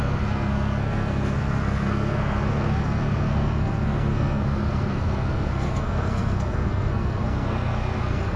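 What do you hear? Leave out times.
Side-by-side utility vehicle's engine running steadily as it drives along a rough trail.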